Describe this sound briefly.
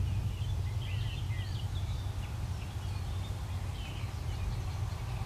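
Small birds chirping and calling.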